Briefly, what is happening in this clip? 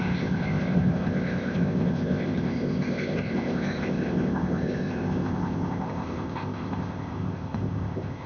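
Open freight wagons of a long freight train rolling past at speed.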